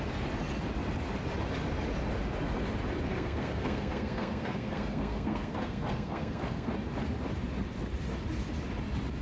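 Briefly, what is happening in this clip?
Freight train of boxcars and refrigerated Tropicana juice cars rolling past close by: a steady rumble of the cars, with wheels clacking over the rail joints.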